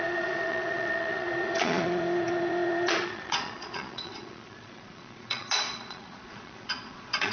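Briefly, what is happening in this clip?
Grizzly G0521 self-reversing drill press motor starting suddenly and running with a steady hum while its three-spindle head drives 10-32 taps.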